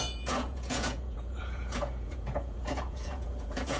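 Metal cutlery clinking and clattering in a kitchen drawer as someone rummages through it for a knife, a handful of sharp clicks, the first ringing briefly. A steady low hum runs underneath.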